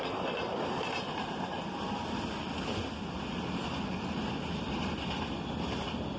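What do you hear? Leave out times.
SBC–MAS Double Decker Express passing at speed: a short horn blast.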